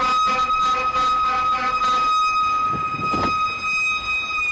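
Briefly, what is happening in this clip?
Fire engine siren holding a loud, steady high wail.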